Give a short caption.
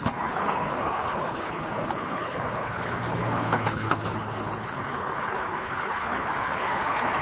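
Wind and road noise rushing over a handlebar-mounted action camera's microphone while cycling, swelling and fading, with traffic running on the road alongside.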